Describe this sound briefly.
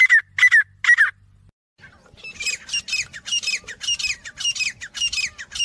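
Grey francolins calling.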